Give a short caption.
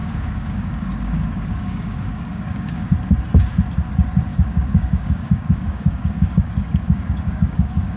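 Sink drain glugging as the last water drains slowly through the basket strainer, trap and a long waste pipe.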